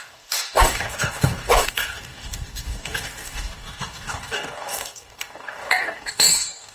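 Metal paint tins and a plastic mixing cup being handled and set down while paint is mixed: a run of knocks and clunks, two of them louder, with a short ringing metallic clink near the end.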